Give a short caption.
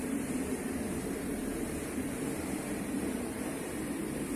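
Steady drone of workshop machinery with a high hiss over it.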